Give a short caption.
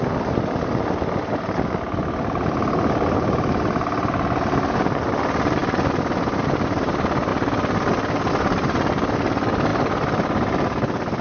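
Kawasaki KLR's single-cylinder four-stroke engine running steadily at low speed, heard from the pillion seat, its pitch holding nearly level.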